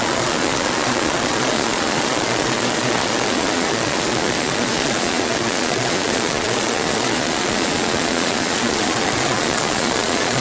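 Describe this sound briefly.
Heavy rain pouring down in a steady, dense hiss, with water streaming off the edge of a fabric awning.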